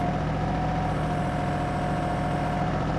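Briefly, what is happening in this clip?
A TYM 2515H compact diesel tractor running steadily under load while working its backhoe, with a steady whine over the engine.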